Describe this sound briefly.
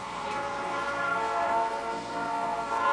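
Water splashing steadily from the aquarium's filter outflow.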